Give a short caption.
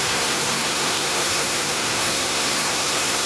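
2x72 belt grinder running with a steady hum while a forged steel knife blade is rough-ground against its worn-out belt, the bevel pressed in with a wooden push stick, giving a loud, steady grinding hiss. It starts abruptly after a moment of near silence.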